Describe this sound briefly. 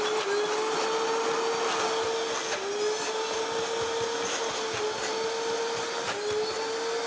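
Vitamix blender motor running at high speed through a thick, low-water mix of Irish moss gel and nuts. Its pitch dips again and again as the tamper plunges the mix and the load changes.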